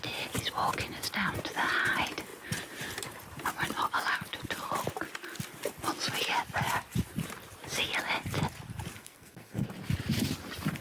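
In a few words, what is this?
whispering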